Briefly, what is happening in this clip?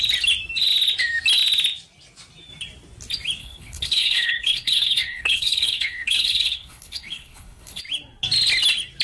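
Tailorbirds (prenjak) calling loudly.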